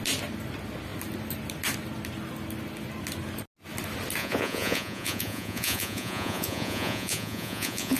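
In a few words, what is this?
food preparation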